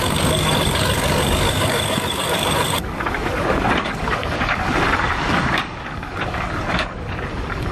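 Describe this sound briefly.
Mechanical running noise aboard a sailing catamaran while its headsail is rolled in, with a steady high whine.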